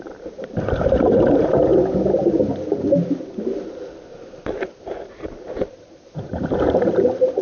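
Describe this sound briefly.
Underwater scuba breathing through a regulator.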